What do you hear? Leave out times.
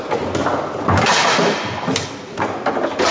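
Foosball rally on a Leonhart table: the ball is knocked about by the plastic men, with rods and bumpers thudding and clacking.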